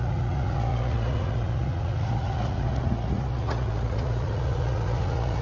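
Kubota MU4501 tractor's diesel engine running steadily under load while dragging a rotavator and a rope-towed disc harrow over tilled soil.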